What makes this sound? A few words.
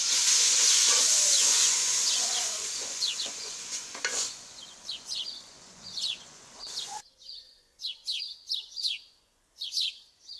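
frying food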